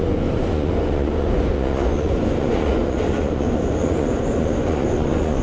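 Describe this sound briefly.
Metro train heard from inside the car as it pulls away from a station and accelerates into the tunnel.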